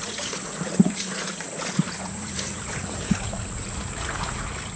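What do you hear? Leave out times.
Footsteps wading and splashing through a shallow creek, with the creek's water running steadily beneath them and a few soft knocks from the steps.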